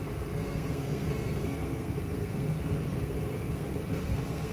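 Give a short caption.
A steady, low mechanical drone with a hum of several steady tones, unbroken throughout.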